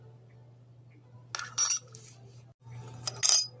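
Two brief clinks of kitchenware being handled, under two seconds apart, over a steady low hum.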